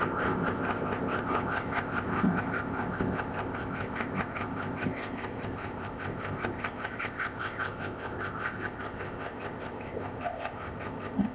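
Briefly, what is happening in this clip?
Humsafar Express passenger train running on the line: a steady rumble and rattle of coaches on the rails.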